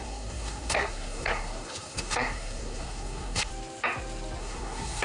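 Chef's knife dicing an onion on a wooden cutting board: about six sharp, irregularly spaced knocks of the blade through the onion onto the board.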